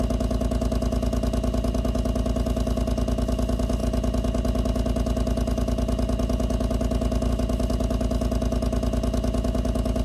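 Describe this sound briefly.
Loud pump running steadily, heard up close from inside its enclosure: a constant mechanical hum with a fast, even pulsing that does not change.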